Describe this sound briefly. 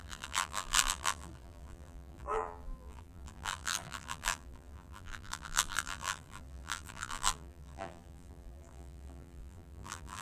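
3x3x3 Rubik's Cube turned fast in the hands: quick runs of plastic clicking as the layers snap round, in bursts with short pauses between.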